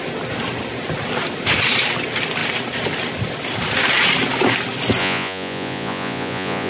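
Rustling and scraping as hands press crumbly pie-crust dough into a metal baking pan, with two louder rustling spells, about one and a half seconds in and again around three and a half to four and a half seconds in.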